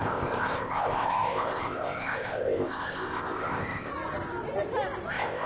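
Indistinct chatter of several voices talking over one another, with no single clear speaker.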